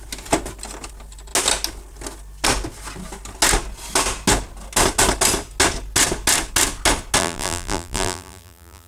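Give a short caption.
Plastic side cover of a Canon MF216n printer being pressed back onto its frame.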